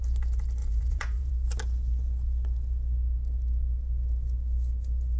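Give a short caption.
Scattered small clicks and taps as a screwdriver and gloved fingers handle the parts inside an opened iPhone 7, over a steady low hum.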